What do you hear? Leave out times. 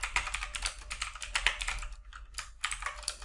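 Computer keyboard typing: quick runs of key clicks, broken by a few brief pauses.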